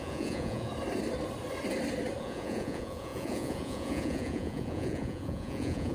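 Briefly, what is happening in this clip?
Double-stack intermodal freight cars of a Norfolk Southern train rolling past close by.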